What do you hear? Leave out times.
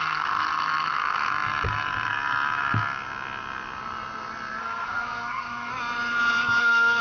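Small two-stroke petrol engine of a radio-controlled model race boat running at high revs as it speeds across the water.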